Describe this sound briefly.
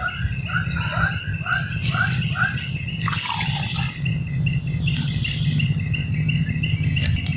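Pond-side wildlife: a quick series of short repeated chirping animal calls over a steady high trilling of insects.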